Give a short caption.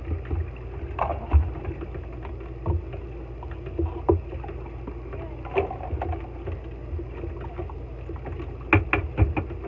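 Tap water running steadily from a kitchen faucet into a sink while dishes are rinsed, with scattered knocks and clatters of bowls and containers being handled and set down.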